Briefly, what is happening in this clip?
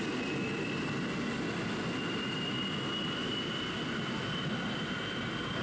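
R160A-2 New York City Subway train pulling out of a station.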